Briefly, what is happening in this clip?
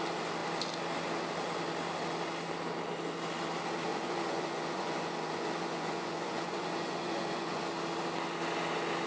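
Tractor hitched to a trailed grape harvester, running steadily at a standstill with a continuous engine hum and mechanical whir.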